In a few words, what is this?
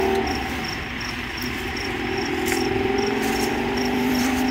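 insect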